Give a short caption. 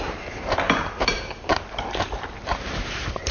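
Close-miked eating sounds: several people chewing and slurping spicy pollack stew and blanched greens, with frequent sharp clicks of chopsticks and spoons against bowls.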